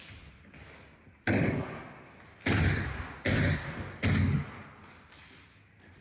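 Four heavy stamps on a wooden sports-hall floor, each echoing in the hall: one alone, then three in quick succession about a second later, the sharp foot stamps of a tai chi form.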